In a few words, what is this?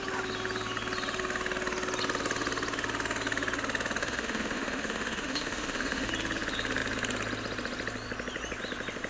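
boat engine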